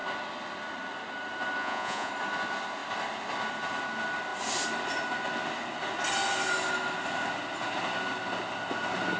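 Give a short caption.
GB Railfreight Class 66 diesel-electric locomotive, with its two-stroke V12 engine, running as it hauls a container train through a station.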